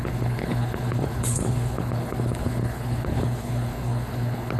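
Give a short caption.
A steady low hum, like a fan or an appliance running, with scattered light clicks and ticks.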